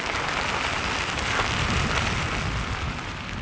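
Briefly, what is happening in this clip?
Slabby pahoehoe lava flow front crackling and scraping as its crust breaks and slabs are dragged over cooled older lava, a dense rain-like crackle.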